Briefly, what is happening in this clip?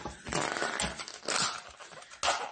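Takeout food packaging being handled and opened.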